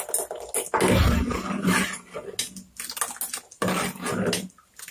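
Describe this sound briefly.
Steel ladle stirring coconut milk in an aluminium pot: faint, irregular clicks and scrapes of the ladle against the pot, with the liquid splashing as ladlefuls are lifted and poured back.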